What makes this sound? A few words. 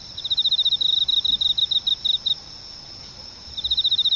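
cricket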